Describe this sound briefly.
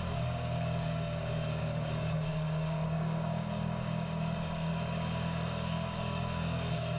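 Motorcycle engine running continuously.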